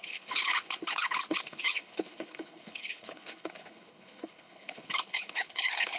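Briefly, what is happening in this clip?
Irregular squeaky rubbing and light tapping on glass mosaic tile, in short bursts, from grout work on the backsplash.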